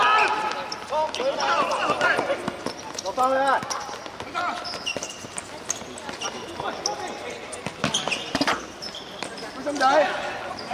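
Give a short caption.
Futsal game in play: players calling and shouting to one another in scattered bursts, with the short thuds of the ball being kicked and bouncing on the hard court.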